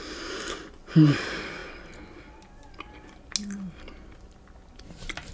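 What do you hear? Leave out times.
Close-miked chewing and mouth sounds of a person eating, with small wet clicks.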